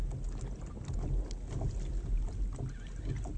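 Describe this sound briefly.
Wind rumbling over the microphone aboard a pedal fishing kayak, with scattered small knocks and water splashes against the hull.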